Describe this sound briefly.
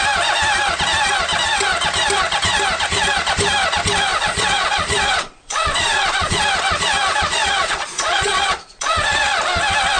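Honda CB750 air-cooled inline-four being cranked on the electric starter, with short hissing squirts of starting fluid into the intakes.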